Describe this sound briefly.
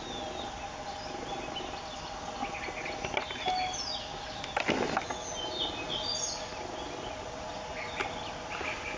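Outdoor ambience of birds chirping here and there over a steady hum.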